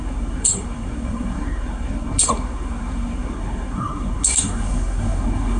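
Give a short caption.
Computer mouse clicking.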